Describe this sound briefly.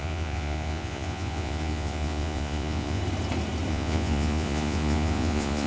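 HID-class diesel-electric locomotive pulling a passenger train away from the station.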